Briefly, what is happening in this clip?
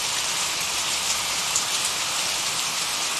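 Steady rain falling: an even, continuous hiss with scattered sharper raindrop ticks.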